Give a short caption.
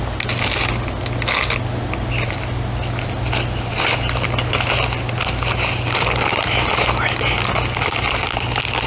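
Plastic bag of cornbread muffin mix crinkling as it is handled and squeezed.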